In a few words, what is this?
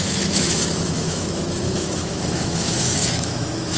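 motorcycle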